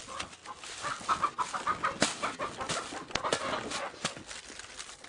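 Chickens clucking, over crackling and rustling of the dry split stalks of a woven mat as it is knelt on and worked by hand.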